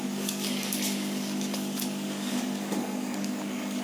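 Hot air gun running with a steady motor hum and hiss of blowing air, heating the glued rubber sleeve of a Bluetooth earphone's neckband to soften the glue. A few faint clicks sound over it.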